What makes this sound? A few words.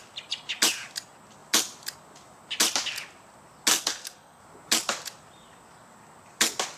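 air pistol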